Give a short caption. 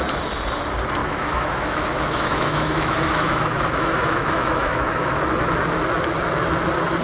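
Steady city or station background noise: a continuous low rumble and hiss, like traffic or a train.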